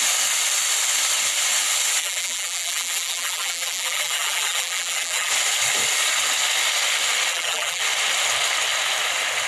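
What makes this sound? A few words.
sizzling pan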